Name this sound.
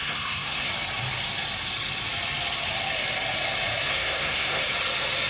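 water tap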